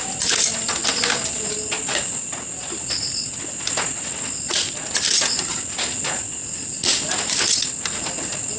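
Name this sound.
desoldering pump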